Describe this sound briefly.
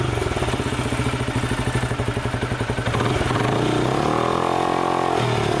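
Benelli Imperiale 400's single-cylinder engine running, heard at its exhaust.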